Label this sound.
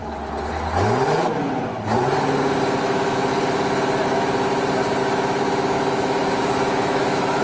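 tractor engine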